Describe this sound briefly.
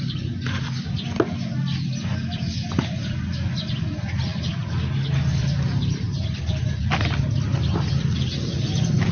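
A small hand cultivator scratching and raking through a dry potting mix of soil and carbonized rice hull in a plastic basin, a continuous gritty rustle.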